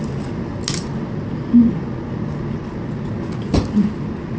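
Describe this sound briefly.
A metal spoon clinking against a ceramic soup bowl.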